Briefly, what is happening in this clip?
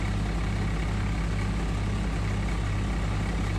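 A Swaraj 744 FE tractor's three-cylinder diesel engine runs loud and steady under load, driving a multicrop thresher through the PTO while lentil plants are fed in. The threshing drum and blower add a dense whirring rush over the engine's even beat.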